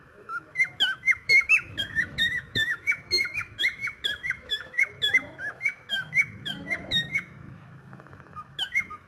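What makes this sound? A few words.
cockatiel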